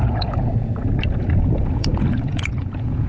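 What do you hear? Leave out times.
Muffled water movement heard through a camera in the water: a low rumble with scattered sharp clicks.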